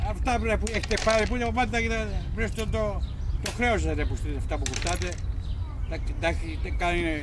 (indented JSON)
{
  "title": "Pedios Areos, park, Athen - men playing backgammon",
  "date": "2016-04-07 12:35:00",
  "description": "elderly men talking politics and playing backgammon in the shadow of a tree, on a hot spring day.\n(Sony PCm D50, DPA4060)",
  "latitude": "37.99",
  "longitude": "23.74",
  "altitude": "101",
  "timezone": "Europe/Athens"
}